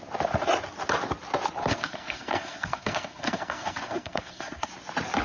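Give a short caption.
A cardboard trading-card blaster box being opened and its foil card packs handled: a busy run of crinkling and rustling, with some tearing and short taps and clicks.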